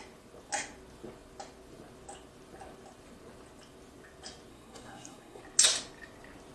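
A man gulping down a drink, swallowing about every half second: two strong gulps at the start, then fainter ones. Near the end a louder breath as he stops drinking.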